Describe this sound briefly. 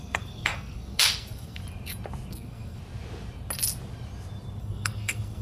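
Quartzite hammerstone striking a stone preform in hard-hammer flintknapping, detaching flakes: about fifteen sharp knocks and clinks at irregular intervals.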